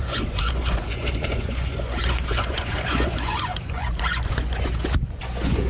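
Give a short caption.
Wind rumbling steadily on the microphone, with clicks and knocks of handling, while a chum salmon is played and landed with a landing net.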